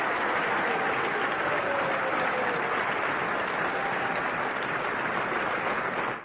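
Audience applauding steadily at the end of a lecture, then cutting off suddenly near the end.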